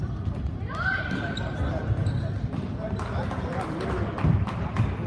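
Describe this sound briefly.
A soccer ball being kicked and bouncing on a gym floor in a youth indoor game, the sharp knocks echoing in a large hall, with players and spectators shouting.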